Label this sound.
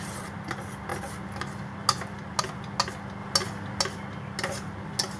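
mixing bowl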